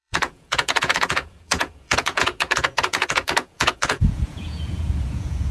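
Keyboard typing: a quick run of sharp keystroke clicks in several bursts. About four seconds in it cuts to a faint outdoor background of low rumble with a few faint bird chirps.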